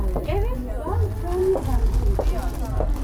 cologne, main station, clothing shop - cologne, main station, clothes shop
clothes shop in the main station mall. recorded june 6, 2008. - project: "hasenbrot - a private sound diary"